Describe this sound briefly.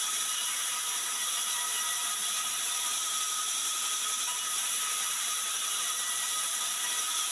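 Sawmill bandsaw running and cutting lengthwise through timber planks, a loud, steady high-pitched whine that never lets up.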